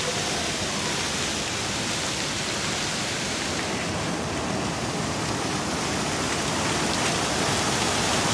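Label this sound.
fountain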